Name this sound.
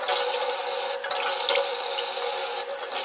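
water tap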